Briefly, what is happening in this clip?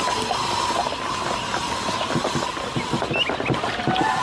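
Ducklings dabbling and paddling in a shallow plastic basin of water, with a busy patter of small clicks and splashes as their bills work the water and the feed dish, and a couple of brief high peeps.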